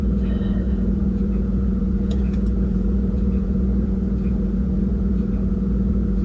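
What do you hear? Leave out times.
Steady low hum of kitchen room tone.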